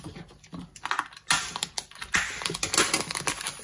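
Cellophane shrink-wrap crackling as it is peeled and pulled off a cardboard game box: irregular sharp clicks and crinkles, the sharpest about one and a half seconds in.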